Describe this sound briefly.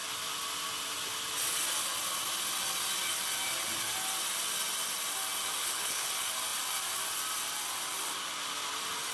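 A band sawmill's blade runs steadily through a pine timber, sawing off a thin plank with a continuous hiss.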